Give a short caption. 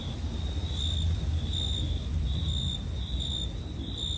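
Cricket chirping.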